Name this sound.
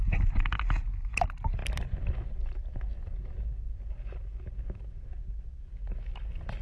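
water splashing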